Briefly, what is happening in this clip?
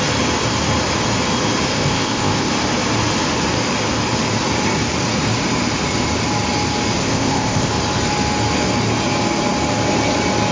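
Steady hum and drone of a steel rebar rolling mill's running machinery.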